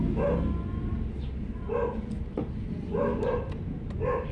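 A dog barking, about five short barks spread out, with one sharp click about two and a half seconds in.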